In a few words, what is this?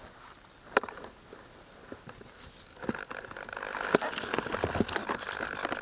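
grass rustling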